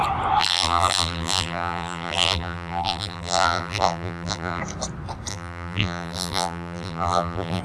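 A person biting and chewing fresh raw vegetables, close to the microphone: a few sharp crunches about half a second in, then softer, irregular crunching.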